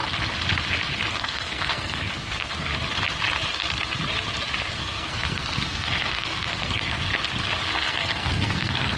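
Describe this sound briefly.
Mountain bike tyres crackling and crunching over a loose gravel road while riding, a dense, steady patter of small clicks, with an uneven low rumble of wind on the microphone.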